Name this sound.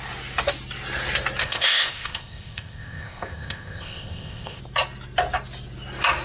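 bolts and tools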